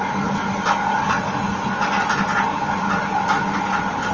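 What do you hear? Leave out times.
Strands of farsan dough frying in a large kadhai of hot oil: a constant sizzle and crackle with scattered sharp pops, over a steady mechanical hum.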